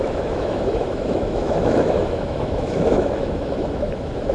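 Water lapping against the hull of a small fishing boat, with wind rumble on the microphone; no engine running.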